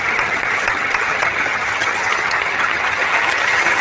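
Audience applauding, with about six louder, sharp claps from one person in the first second and a half.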